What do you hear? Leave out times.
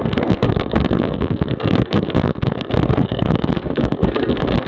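Cyclocross bike ridden fast over bumpy dirt and grass: a continuous rattle and jolting of the bike, with tyre noise and wind on the microphone.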